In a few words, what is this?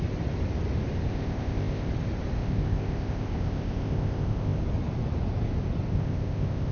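weir water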